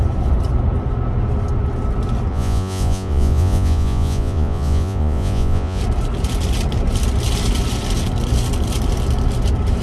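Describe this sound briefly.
Car cruising at highway speed, heard inside the cabin: a steady low rumble of engine and tyres on the road.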